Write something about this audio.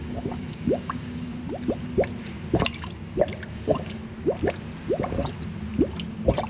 Sound effects > Objects / House appliances
water and sewage bubbling
bubbling, sewage, water